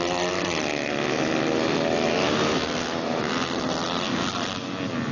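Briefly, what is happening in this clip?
Several pit bike engines revving hard together, their pitches repeatedly rising and falling as the bikes race.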